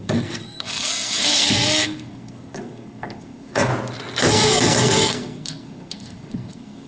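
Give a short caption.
Cordless drill-driver with a long Phillips bit running in about five short bursts, the motor pitch rising and falling with the trigger, as it works at screws in a record player's stamped-steel chassis. Small metallic clicks and knocks come between the bursts.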